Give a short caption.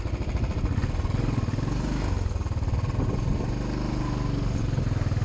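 Motorcycle engine running steadily while riding in traffic, a low rumble throughout.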